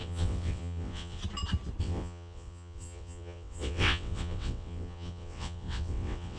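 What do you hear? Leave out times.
Small dogs playing and scuffling on a bed, panting, with a string of short rustles and bumps.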